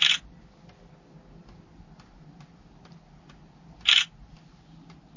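Two camera shutter clicks about four seconds apart, each short and crisp, with faint regular ticking between them.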